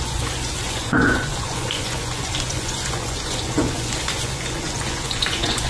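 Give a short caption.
Chopped garlic sizzling in hot oil in a wok as it is stirred with a spatula, a steady hiss with fine crackles. A few sharp knocks break in.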